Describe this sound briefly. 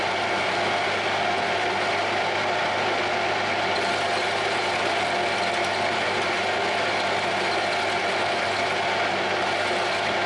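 Metal lathe running steadily with a constant whine from its gears and drive, while a parting tool plunges into a small turned metal part.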